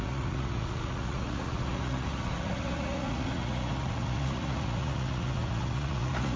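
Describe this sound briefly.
Avant 760i compact loader's diesel engine running steadily while the 4-in-1 bucket digs, with a higher hydraulic whine that comes and goes as the bucket is worked. A few sharp knocks and cracks, about half a dozen in all, as the bucket strikes soil and roots.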